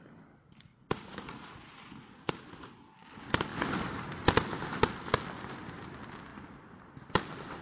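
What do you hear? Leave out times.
Fireworks and firecrackers going off all around: a long series of irregular sharp bangs, each with a fading echo off the surrounding buildings.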